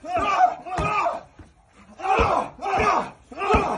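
Punches thudding into a padded body-protector vest, about four heavy blows, with loud shouting and yelling around each hit.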